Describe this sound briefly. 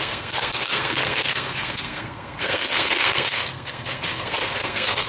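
Packaging wrap around a statue piece crinkling and rustling as it is handled and unwrapped, in uneven bursts.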